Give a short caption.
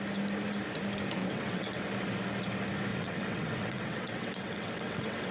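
Small metal clicks and ticks of screws and an Allen key being fitted and turned into a kart engine's starter reduction gear (Bendix) cover, scattered irregularly over a steady low hum.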